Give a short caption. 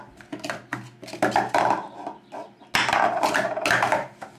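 Speed Stacks plastic cups clattering as they are stacked up and down into pyramids on a stacking mat.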